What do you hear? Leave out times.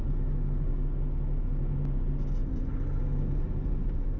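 Bobcat E42 mini excavator's diesel engine running steadily, heard from inside the cab while the boom and bucket dig at a tree stump, with a few faint knocks.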